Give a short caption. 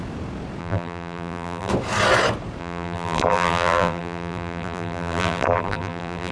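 Knife cutting lengthwise through zucchini on a wooden cutting board: several short scraping cuts through the flesh and sharp knocks of the blade against the board.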